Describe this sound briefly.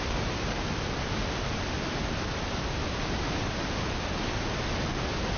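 A waterfall's steady rushing noise, even and unchanging throughout.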